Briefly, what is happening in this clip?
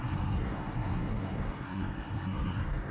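Steady low hum under a rumbling noise, with faint high beeps.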